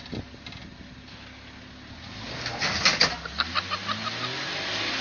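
A 4x4 SUV engine towing a caravan runs steadily, then revs up over the last three seconds as it strains to haul the caravan, which is stuck in a tight gap. About three seconds in comes a quick cluster of sharp knocks and clicks.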